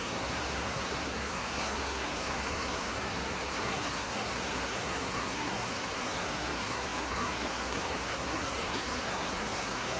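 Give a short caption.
Steady rain falling, an even hiss that does not change.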